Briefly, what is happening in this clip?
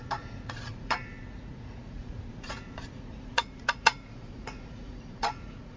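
Black plastic slotted spatula tapping and scraping in a stainless steel saucepan as it pushes butter around the pan.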